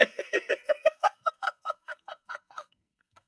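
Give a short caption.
A young man laughing hard: a quick run of about fifteen "ha" bursts.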